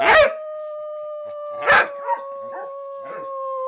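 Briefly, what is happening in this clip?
Dogs howling.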